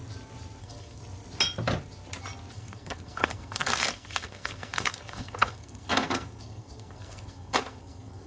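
Kitchen handling sounds at the stovetop: a plastic spatula tapping and scraping in a cast iron skillet and a plastic package of sliced cheese crinkling, heard as a scattered run of sharp clicks and rustles over a low steady hum.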